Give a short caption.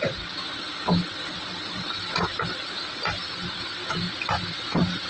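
Irregular sharp clicks and taps of small hand tools, side cutters and a knife blade, working the enamelled copper wire leads of a toroidal coil as they are trimmed and scraped.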